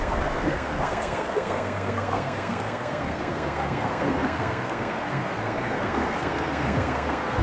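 Shallow river water rushing steadily, with splashing from people wading through it.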